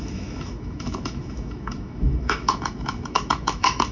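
A quick, irregular run of light clicks and taps from small plastic makeup containers and lids being handled, starting about halfway in.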